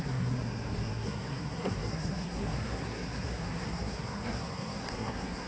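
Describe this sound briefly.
Car driving past close by on a city street.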